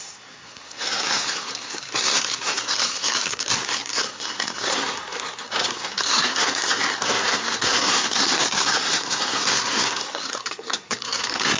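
A plastic bag crinkling and rustling as it is handled and rummaged through. It starts about half a second in and goes on in quick, irregular crackles.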